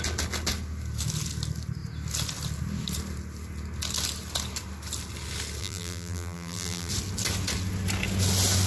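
Loose soil trickling from a hand into a plastic bag wrapped around a walnut graft, with crackling of the plastic and scattered small ticks, two sharper clicks near the end. A steady low hum runs underneath.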